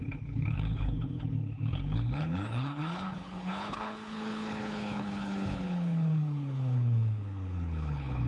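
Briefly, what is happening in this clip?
Abarth 595C Competizione's 1.4-litre turbocharged four-cylinder revved while parked, heard through its Record Monza quad-pipe exhaust with the exhaust valves open.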